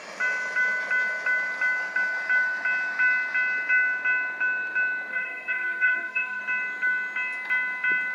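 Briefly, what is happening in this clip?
A short freight train's cars rolling past and fading.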